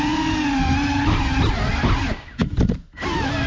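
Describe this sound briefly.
Motors and ducted propellers of a GEPRC CineLog35 cinewhoop FPV drone whining, the pitch rising and falling with the throttle.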